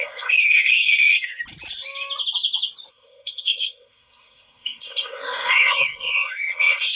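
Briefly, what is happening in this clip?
Common blackbird and other songbirds singing together: a dense, varied stream of chirps, warbled phrases and short trills with brief pauses between bursts.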